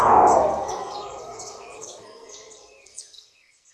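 A swelling whoosh that peaks about half a second in, with a falling sweep, then fades away over a few seconds. Behind it a bird chirps rapidly and repeatedly, fading out toward the end.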